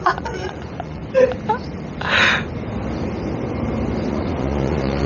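Low steady rumble slowly growing louder through the second half, with a few light clicks, a brief murmured word and a short breathy hiss in the first two and a half seconds.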